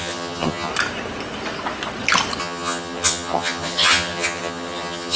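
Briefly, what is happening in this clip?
Close-up eating sounds of oxtail kare-kare and rice eaten by hand: wet chewing and lip smacks, heard as a string of short, sharp, irregular clicks.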